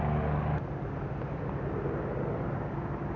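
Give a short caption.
Helicopter in flight at a distance: a steady drone with a low hum.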